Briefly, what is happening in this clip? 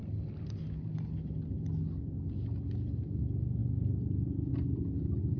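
Outboard motor on a small skiff running at low speed.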